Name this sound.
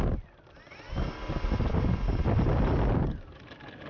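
model engine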